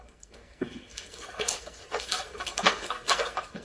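Scratchy rustling and light clicks, starting about a second in, from small cardboard puzzle boxes being opened and the jigsaw pieces inside being handled.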